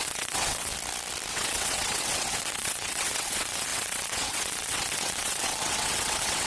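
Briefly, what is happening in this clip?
Steady hiss and crackle of an old recording, with faint tones that come and go underneath.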